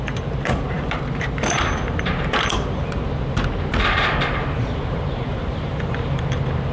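Sharp clicks and clinks of a steel washer and bolt as a hard plastic wheel is worked onto a bolt through a wooden frame, with a brief scrape of the hub sliding on just after the middle. A steady low hum runs underneath.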